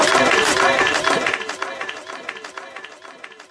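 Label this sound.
voice recording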